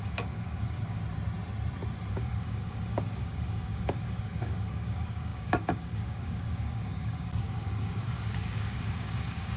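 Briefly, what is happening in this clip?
Steady low hum under scattered clicks and taps of a wooden spatula against a frying pan as noodles are stir-fried.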